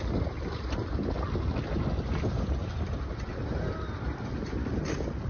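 Wind buffeting the microphone over the steady rumble of a slowly moving diesel locomotive running light, with a few short sharp clicks.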